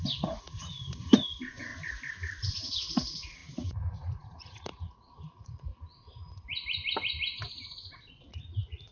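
Small songbirds chirping and singing quick trills of repeated notes, with scattered light clicks and knocks of a wooden spoon in a metal frying pan.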